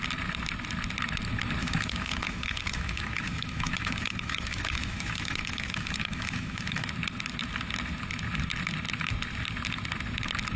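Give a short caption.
Motorcycle riding on a rain-soaked road: a steady engine rumble and the hiss of tyres on wet asphalt, with frequent sharp ticks of raindrops hitting the camera.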